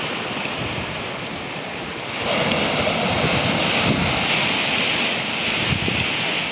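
Sea surf breaking and washing below, a steady rushing, with wind buffeting the microphone in low rumbles. The surf swells louder a little under two and a half seconds in.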